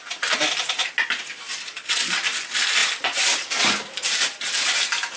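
Handling noises as a drink tumbler and its straw are unpacked and turned over: irregular rustling and crinkling with light clicks and taps.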